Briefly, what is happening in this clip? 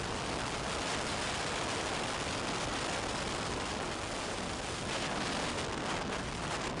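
Wind buffeting the onboard microphone over the weight-shift microlight's engine as it lands and rolls across grass.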